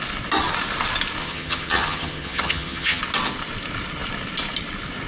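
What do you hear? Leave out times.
Lobster pieces stir-frying in a thick sauce, sizzling steadily.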